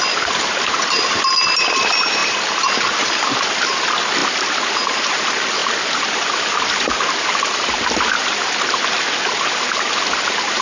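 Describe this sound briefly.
A stream running steadily.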